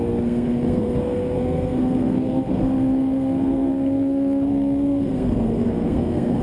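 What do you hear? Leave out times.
Honda S2000's four-cylinder VTEC engine at full throttle, heard from inside the cabin through an aftermarket Skat and N1 exhaust. The revs climb to over 8,000 rpm.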